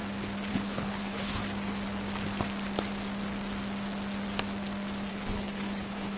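Steady low electrical hum over a background hiss, with a few faint sharp clicks scattered through it.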